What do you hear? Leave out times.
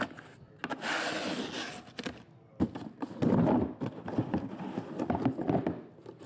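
Cardboard case and shrink-wrapped trading-card boxes being handled: irregular scraping of cardboard and crinkling of cellophane wrap, with a few light knocks as the boxes are pulled out and set down.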